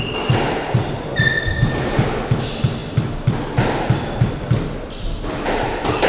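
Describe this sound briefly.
Squash rally.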